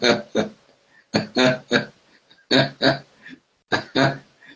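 A man laughing hard in groups of short, voiced ha-ha pulses, four bursts of two or three pulses each with brief breaths between them.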